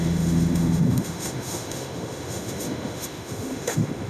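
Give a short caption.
Small hand hoe chopping and scraping into a bank of packed clay soil: irregular sharp knocks and scrapes of the blade, with loose earth crumbling away.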